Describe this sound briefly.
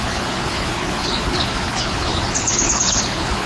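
Small birds chirping now and then.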